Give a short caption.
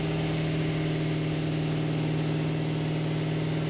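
1933 Ford hot rod's engine on a chassis dynamometer. It holds steady.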